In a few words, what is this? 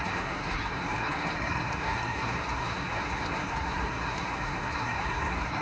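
dump truck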